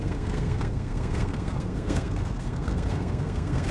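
Car driving, heard from inside the cabin: a loud, steady low rumble of engine and road noise.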